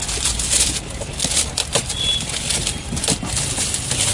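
Shiny foil gift wrapping crinkling and rustling as it is pulled off a box by hand, with a few sharp crackles in the middle.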